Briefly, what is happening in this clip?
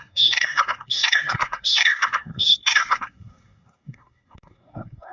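Grey francolin (teetar) calling.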